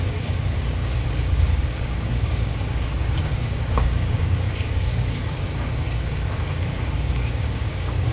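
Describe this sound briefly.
Low, uneven rumbling noise with a few faint clicks.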